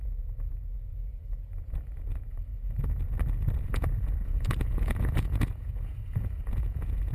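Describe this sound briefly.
Low, steady rumble of a car driving slowly through town, picked up by a camera mounted on its bonnet, with wind buffeting the microphone. It has a few louder gusts.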